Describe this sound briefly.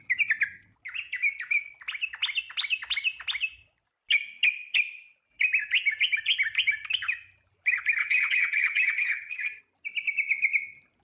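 Yellow-vented bulbul (trucuk) singing.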